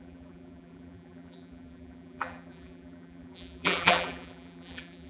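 Clicks and knocks from a mountain bike being handled in a work stand: a few light clicks, a louder clatter about three and a half seconds in, then a few smaller clicks, over a steady low hum.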